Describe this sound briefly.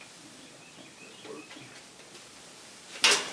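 Scattered light clicks and two sharp knocks.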